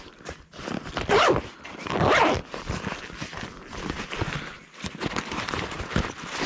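Rasping, rustling handling noises as a frog lure that a fish has swallowed deep is worked out of its mouth, with louder scrapes near the start, about one and a half seconds in and about two and a half seconds in.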